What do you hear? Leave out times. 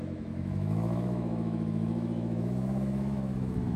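Suzuki Jimny JB74's 1.5-litre four-cylinder engine revving as it drives over loose sand.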